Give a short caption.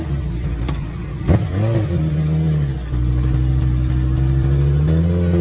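Motorcycle engine revving in short blips.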